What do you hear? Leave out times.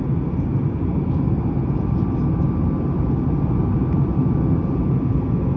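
Steady cabin noise of a Boeing 737-9 MAX, heard from a window seat: a loud, even, low rumble of its CFM LEAP-1B engines and rushing air, with faint steady tones riding above it.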